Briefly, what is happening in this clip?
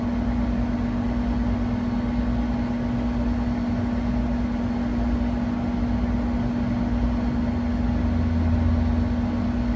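Steady machine hum: one constant low tone over an even hiss, unchanging throughout.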